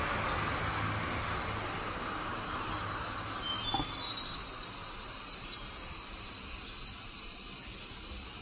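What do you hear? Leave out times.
Hume's white-eye calling: a loose series of short, thin, high "tsee" notes that slide sharply downward, irregularly spaced, with a few shorter flat notes among them, over a steady high-pitched hiss.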